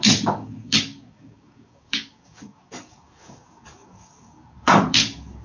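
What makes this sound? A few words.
snooker balls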